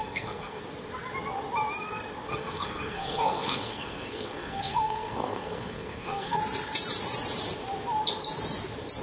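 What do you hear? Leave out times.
Baby macaque giving bouts of high, wavering squeals, over a steady high insect drone.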